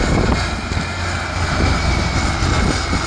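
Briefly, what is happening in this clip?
Timberjack forestry machine running, a heavy, continuous mechanical rumble.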